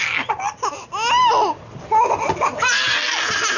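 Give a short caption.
Baby laughing in short, high-pitched bursts.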